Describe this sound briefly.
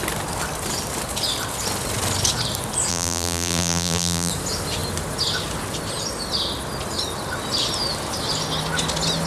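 Eurasian siskins twittering, many quick high chirps over a steady outdoor background.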